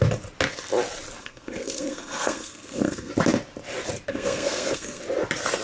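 Hands kneading risen yeast dough in a clear bowl: soft squishing and pressing of the dough, with a few short sharp knocks and slaps. The dough has doubled in size and is being knocked back.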